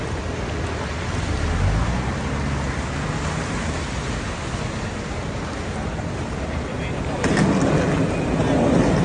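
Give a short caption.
Traffic passing on wet city streets, a steady hiss of tyres with engine hum, and indistinct voices of people nearby.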